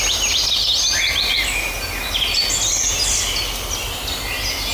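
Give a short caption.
Songbirds singing in the trees.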